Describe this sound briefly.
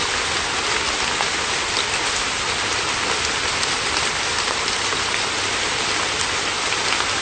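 Steady rain falling: a constant hiss with scattered sharper ticks of individual drops striking surfaces.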